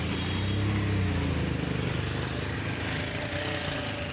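A small vehicle engine running steadily close by. Its pitch rises and falls slightly about a second in, over a steady hiss.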